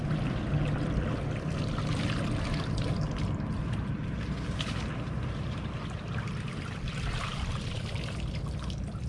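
Shallow water sloshing and splashing around a wading person's legs and a woven bamboo basket being scooped through it, with many small irregular splashes.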